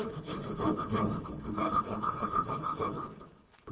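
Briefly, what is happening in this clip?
Hand file rasping across the edge of a wooden backscratcher blank in short, quick strokes, cutting a tooth groove at an angle.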